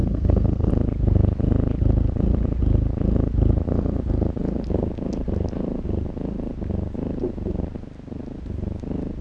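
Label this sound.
kitten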